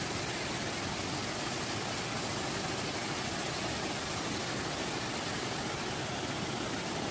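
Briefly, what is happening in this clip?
Steady rushing of a waterfall.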